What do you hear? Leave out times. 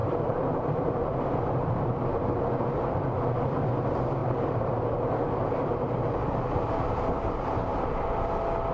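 Seibu 101 series resistance-controlled electric train running between stations, heard from inside motor car MoHa 247: a steady rumble of wheels on rail with an even motor and gear hum.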